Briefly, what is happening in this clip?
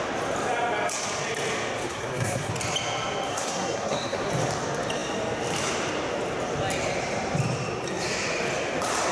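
Badminton play in a large, echoing sports hall: sharp racket strikes on the shuttlecock and thuds of footfalls on the court floor come again and again, over a steady murmur of voices.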